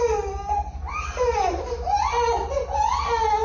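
Two-month-old baby crying in a run of wavering wails, broken by short catches for breath.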